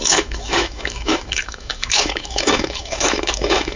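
Close-miked crunching and chewing of a crisp chip, a string of sharp crunches, the loudest about a third of a second in and again about two seconds in.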